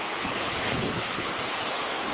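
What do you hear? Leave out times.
Ocean surf washing in over a rocky, boulder-strewn shore: a steady rush of breaking waves. Wind buffets the microphone in irregular low gusts throughout.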